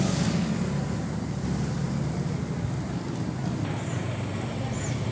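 Street ambience: a steady low rumble of road traffic, with a few brief high chirps near the end.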